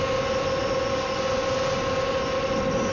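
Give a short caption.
ZMR250 racing quadcopter's four brushless motors whining at a nearly steady pitch, heard from the quad's own onboard camera, with wind buffeting the microphone.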